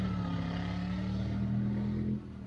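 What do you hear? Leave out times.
Lifted mud truck's engine revving hard as it churns through a deep mud hole.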